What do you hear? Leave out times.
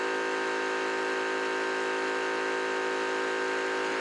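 Yong Heng-type portable high-pressure air compressor running steadily and really loud, a constant mechanical hum of many tones, as it fills a PCP air rifle's air reservoir.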